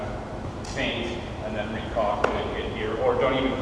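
Indistinct voices talking, with a single sharp knock about two and a half seconds in.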